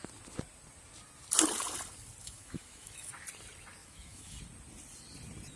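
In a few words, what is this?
water splash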